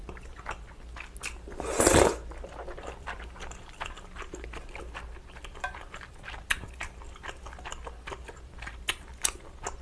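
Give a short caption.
Close-miked chewing of glass noodles and seafood, with many small wet clicks. There are a few louder slurps.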